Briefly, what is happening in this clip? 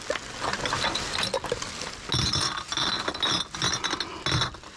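Empty glass beer bottles clinking and knocking against one another as they are dropped one after another onto a bin already heaped with bottles, in irregular runs of sharp, ringing chinks.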